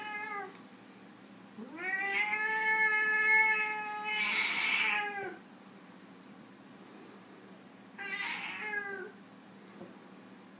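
Foreign White (white Siamese-type) cat yowling in a standoff with another cat: three drawn-out, moaning threat yowls. The first is short, the second is long and loud and turns harsh and noisy at its end, and a third short one comes about eight and a half seconds in.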